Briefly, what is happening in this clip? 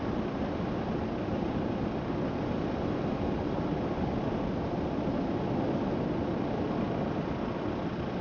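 A car driving along a narrow country lane: a steady rush of tyre and road noise over the running engine.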